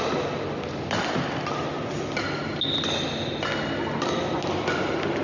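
Badminton rally: racket strings hitting the shuttlecock in sharp clicks, about one every second, the loudest a little under halfway through, mixed with a few short high squeaks of shoes on the court floor.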